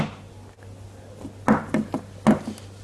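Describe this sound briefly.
Small plastic toy figures handled on a wooden tabletop.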